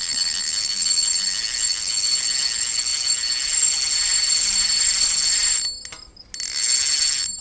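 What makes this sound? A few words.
cricket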